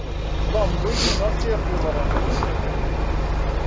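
Motorcycle engine idling steadily in stopped traffic, growing louder over the first second.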